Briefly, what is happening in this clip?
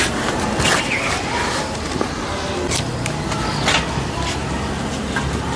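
Fresh coriander being picked over by hand: faint rustles and a few light snaps and taps as the stems are broken and the leaves dropped into a steel bowl.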